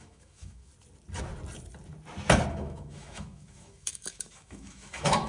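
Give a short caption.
A dryer's lower kick panel knocking and clicking as a 5-in-1 tool pushes in its spring clips and the panel is pulled forward off them: a handful of separate knocks.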